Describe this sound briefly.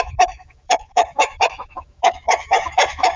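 Chickens clucking in quick runs of short, sharp clucks.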